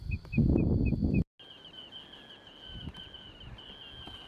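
At first, wind buffets the microphone under a bird's short high notes, evenly spaced at about four a second. Then, after a cut, an Ocellated Crake gives a long, rapid series of high-pitched notes with brief breaks.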